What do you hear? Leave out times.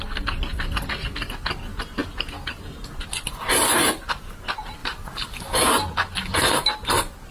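Close-miked eating of thick noodles: wet chewing and mouth clicks.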